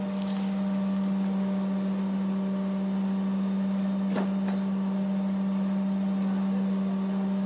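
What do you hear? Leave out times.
Boat-lift or boat machinery.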